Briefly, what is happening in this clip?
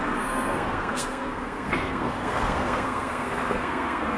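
A heavy vehicle's engine running nearby in street traffic.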